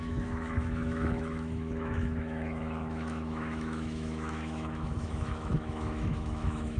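Steady engine drone of an aircraft flying over, holding an even pitch, with faint scattered crackles and a sharp knock near the end.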